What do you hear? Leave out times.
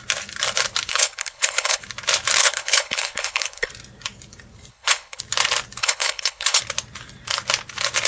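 Rubik's 3x3 speed cube being turned rapidly during a timed solve: fast runs of plastic clicks and clacks as the layers snap round, broken by short pauses while the solver looks at the cube.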